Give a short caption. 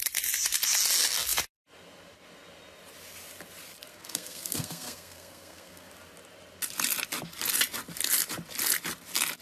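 Hands squeezing and kneading slime: dense wet crackling and popping.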